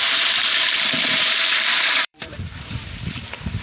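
Onions sizzling loudly in hot oil with whole spices in an aluminium pot, a steady hiss. A little over two seconds in it cuts off suddenly, followed by quieter irregular knocking as a ladle stirs the onions in the pot.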